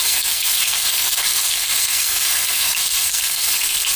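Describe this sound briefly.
Flour-coated chicken hearts deep-frying in hot oil: a steady sizzle with many small crackles.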